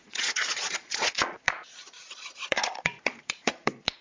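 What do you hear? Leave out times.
Knife cutting through a raw cabbage on a wooden board: crisp crunching and cracking of the leaves.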